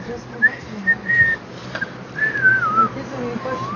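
A person whistling a tune: several short high notes, then a longer note in the second half that wavers and slides down in pitch.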